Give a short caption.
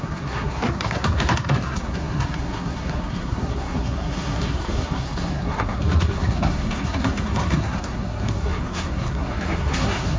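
A commercial crab work boat's engine running steadily under way, with water washing along the hull and repeated clanks and rattles of wire crab pots being handled on deck.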